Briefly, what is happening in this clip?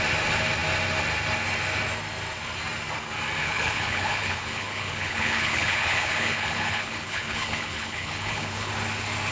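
Band sawmill running steadily, its motor and spinning blade giving a continuous hum with several steady tones, dipping slightly in level a few times.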